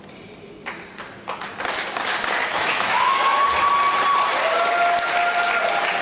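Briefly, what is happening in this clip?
Arena crowd applauding.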